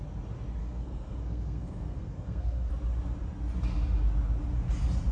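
A vehicle running: a steady low rumble that grows louder near the end.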